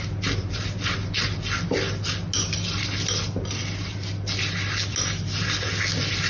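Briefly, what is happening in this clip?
A fork stirring a thick paste of pistachio cream, tahini and shredded kadayif in a small ceramic bowl, with scattered clinks of metal on the bowl, over a steady low hum.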